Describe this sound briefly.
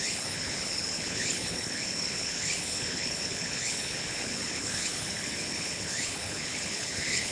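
Insect chorus: a steady high trill.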